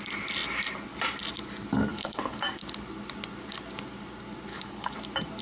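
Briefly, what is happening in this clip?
Styrene plastic scale model pickup being handled: scattered light clicks and taps.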